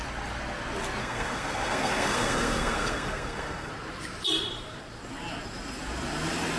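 Light street traffic: a car's engine and tyres on asphalt, swelling and then easing off. A single sharp clack comes about four and a half seconds in.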